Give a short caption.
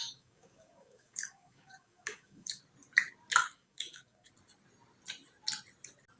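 Close-miked chewing of a mouthful of fish curry and rice, with irregular wet mouth clicks and smacks throughout.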